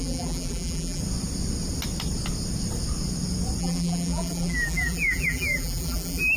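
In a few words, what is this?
songbird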